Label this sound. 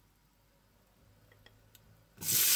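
frying food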